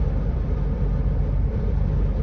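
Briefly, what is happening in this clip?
A vehicle's engine and road noise heard from inside the cab while driving at steady speed on a highway, a continuous low drone.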